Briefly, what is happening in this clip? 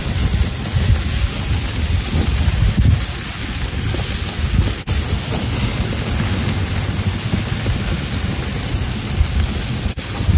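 Pork spare ribs and chicken drumsticks sizzling on a gas grill over lit burners: a steady hiss, with low, uneven wind rumble on the microphone.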